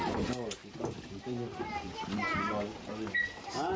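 Voices of people talking, with two sharp clicks or knocks about half a second in.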